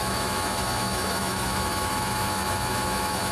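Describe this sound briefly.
Electric dog grooming clippers running.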